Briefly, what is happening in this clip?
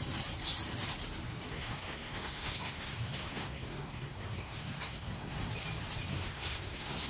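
Plastic parcel wrapping, black bubble wrap and a clear poly bag, crinkling and rustling irregularly as it is cut, torn and pulled off by hand.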